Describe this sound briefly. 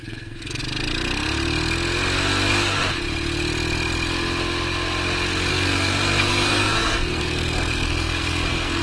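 X19 super pocket bike's small engine running as it is ridden, the revs rising and falling with gear changes.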